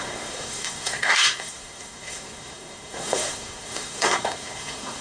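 A few sharp clicks and knocks from handling and loading an Umarex HDS68 CO2 gun, the loudest about a second in, with lighter ones later.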